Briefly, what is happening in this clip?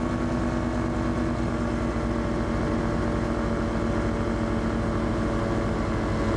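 Challenger ultralight's engine and propeller running steadily with wind rush.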